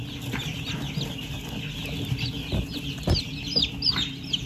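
Brooder of newly hatched chicks peeping: many short, high cheeps overlapping in a continuous chorus. A couple of soft knocks stand out about three seconds in.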